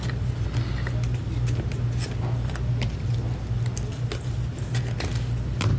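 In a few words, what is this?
card pack wrapper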